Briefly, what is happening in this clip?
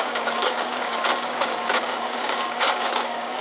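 A steady mechanical whine made of several tones.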